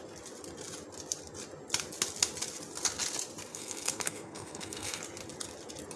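Aluminium foil crinkling and crackling as it is peeled open by hand from around a roasted corn cob, in quick, irregular crackles.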